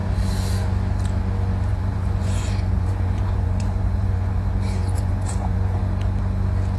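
A loud, steady low hum, with a few brief soft eating noises over it as fingers pick at fried chicken and she chews.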